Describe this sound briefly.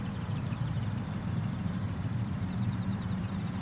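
Steady, wavering drone of a small robot ornithopter in flight: a brushless electric motor and gear train driving its flapping wings, with slow rising and falling sweeps as it circles overhead.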